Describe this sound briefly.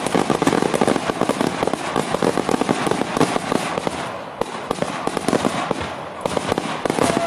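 Daytime aerial fireworks: a dense, continuous barrage of shell bangs and crackle, easing briefly a few times.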